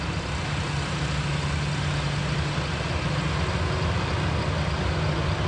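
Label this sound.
jet engine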